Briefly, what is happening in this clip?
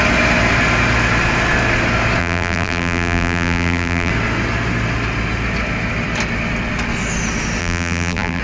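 Electric kindling-making machine running.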